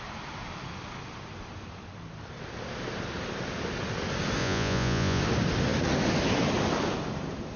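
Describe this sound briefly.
Small sea waves breaking and washing up a sandy beach.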